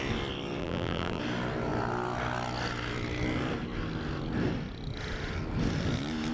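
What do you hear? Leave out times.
Motorcycle engine revving as the rider holds a wheelie.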